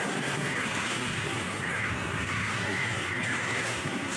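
Dried red chillies rustling and a plastic bag crinkling as the chillies are tipped out onto a cloth and spread by hand.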